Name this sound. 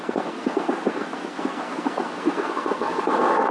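crackling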